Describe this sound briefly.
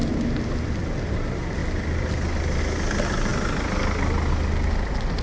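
Steady low rumble of wind buffeting the microphone of a bicycle-mounted camera, with the hiss of the tyres rolling over asphalt as the bicycle rides along.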